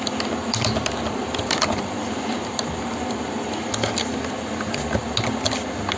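Computer keyboard typing: scattered keystrokes coming in a few short clusters, over faint steady background noise.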